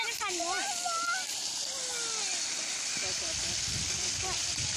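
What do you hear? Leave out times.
Light splashing of bare feet wading through ankle-deep water over sand, over a steady outdoor hiss.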